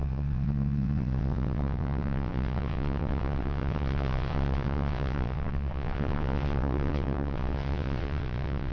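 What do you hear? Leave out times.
Triumph Street Cup's 900 cc parallel-twin engine running as the motorcycle is ridden at road speed, mixed with heavy wind rushing over the microphone.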